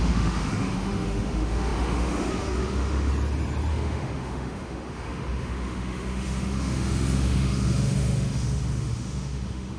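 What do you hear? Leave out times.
Bus engine running as the bus pulls away up the road.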